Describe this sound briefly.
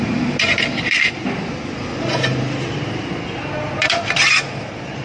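Sharp metallic clinks and scrapes of a removed Suzuki APV automatic transmission oil pan and strainer being handled and turned over on concrete, in a few short clusters.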